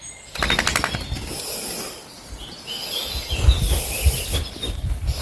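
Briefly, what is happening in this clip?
Whippet puppies scuffling and wrestling on artificial turf, heard as uneven low thumps and rustling, with birds chirping faintly.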